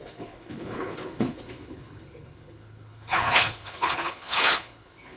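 Kitchen drawer opened and cutlery rattled through to fetch a tablespoon: two short bursts of clatter past the middle, with faint shuffling before them.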